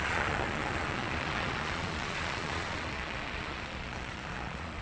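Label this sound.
ocean waves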